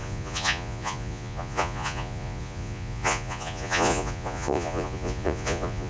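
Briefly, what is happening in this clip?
Irregular metallic clicks and clanks of a hand tool prying at a Kärcher pressure washer's pump assembly, a dozen or so short knocks at uneven intervals.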